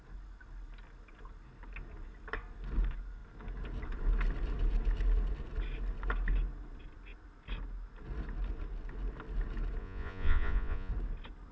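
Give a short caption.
Water slapping and splashing against the hull of a small radio-controlled sailboat under way, heard from a camera on its deck, over a low wind rumble on the microphone.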